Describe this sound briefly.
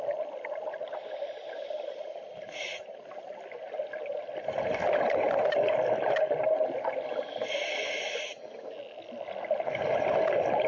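Scuba diver breathing through a regulator underwater.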